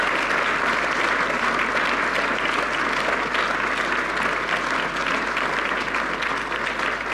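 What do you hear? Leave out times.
Audience applauding.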